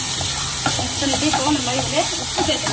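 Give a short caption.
Chopped onions and tomatoes sizzling in hot oil in a kadai while a metal spoon stirs them, with a few sharp clicks of the spoon against the pan.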